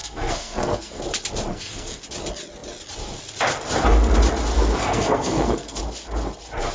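Sound-design soundscape from an installation loop: irregular clicks and knocks over a noisy bed, with a deep rumble about three and a half seconds in.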